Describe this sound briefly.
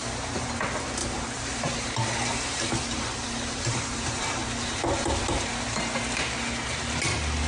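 Food sizzling steadily in a nonstick wok over a steady low hum.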